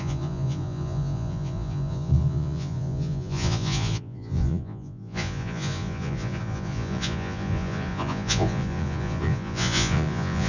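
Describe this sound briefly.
A saucepan of ramen and rice cakes bubbling on an induction cooktop.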